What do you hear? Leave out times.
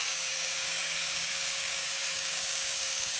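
Electric power tool running steadily with a hiss.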